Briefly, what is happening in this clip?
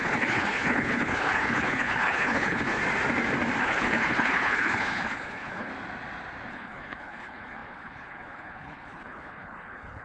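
Sapsan (Siemens Velaro RUS) electric high-speed train passing at speed.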